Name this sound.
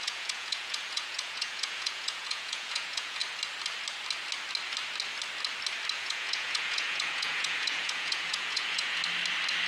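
kitchen timer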